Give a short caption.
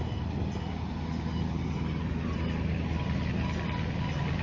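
A steady low engine drone, with a hiss of outdoor noise above it.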